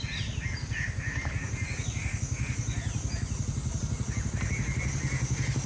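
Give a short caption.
Vintage Honda CG single-cylinder four-stroke motorcycle running as it comes closer.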